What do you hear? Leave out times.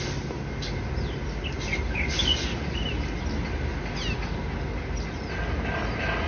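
Wild drongo calling: scattered short, sharp whistled notes and chirps. They sit over a steady rumbling background noise.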